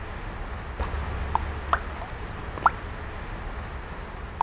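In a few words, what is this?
water drip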